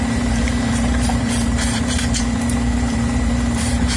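Close-up eating sounds: a person chewing and biting into a crisp piece of food, with scattered soft crunches and clicks and a short cluster near the end, over a steady low hum.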